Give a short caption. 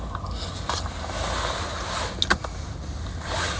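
Eating mac and cheese from a cup with a fork: chewing and soft handling noises, with two short sharp clicks, over a low steady hum.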